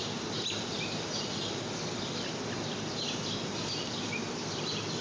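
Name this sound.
bird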